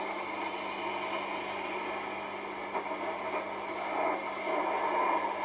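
Hammarlund HQ-100 vacuum-tube communications receiver giving shortwave band noise and static from its speaker while the main tuning knob is turned slowly, with a faint steady low hum underneath.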